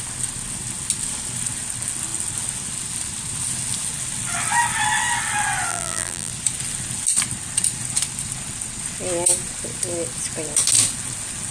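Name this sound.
rooster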